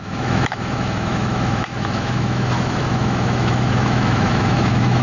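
Small gas two-stroke engine of a 1/5-scale RC off-road truck idling steadily.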